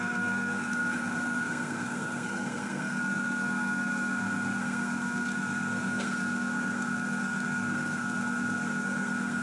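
Crankshaft balancing machine spinning a 454 big-block Chevy crankshaft with bob weights, flexplate and harmonic balancer: a steady hum with a high whine over it during a test spin to read where the imbalance lies. About a second before the end the whine stops and the level drops as the drive shuts off.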